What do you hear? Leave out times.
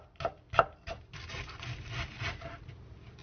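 Chef's knife chopping on a wooden cutting board.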